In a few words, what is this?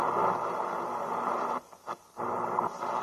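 radio static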